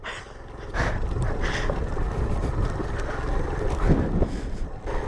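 Suzuki Van Van 125's small single-cylinder engine running at low speed as the bike rides over rough grass, with wind buffeting the microphone; it grows louder about half a second in.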